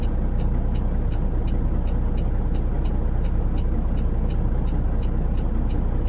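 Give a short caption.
Idling truck engine, a steady low drone.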